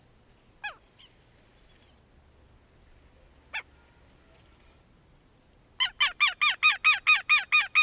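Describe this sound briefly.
Southern lapwings calling: two single shrill calls.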